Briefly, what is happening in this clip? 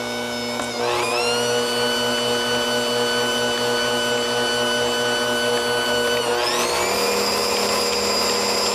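Motor of a 400-watt Bosch Compact Kitchen Machine beating eggs and vanilla into creamed butter and sugar.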